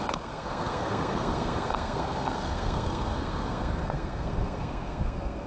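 Surf washing on the beach with wind buffeting the microphone, a steady rush, broken by a few sharp clicks, the loudest about half a second in, typical of a camera housing that was not closed properly.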